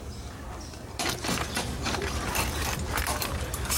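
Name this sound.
rebar tie wire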